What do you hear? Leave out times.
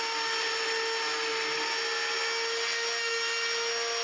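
Ryobi cordless trim router running at speed with a steady whine, its bit cutting a shallow hinge mortise into the wooden edge of a door.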